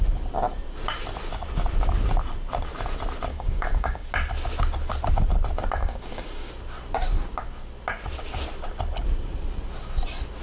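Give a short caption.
Kitchen knife mincing fresh garlic on a wooden cutting board: three fast, even runs of rapid knife strikes with a ringing tone under them.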